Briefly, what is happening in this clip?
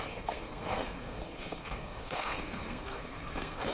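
Cardboard and paper packaging of an SSD being handled and opened: rustling and crinkling, with several sharp clicks and snaps.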